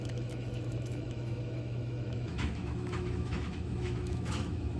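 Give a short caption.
Scattered light clicks and rattles of plastic and glass beads and a clear plastic phone case being handled, over a steady low hum.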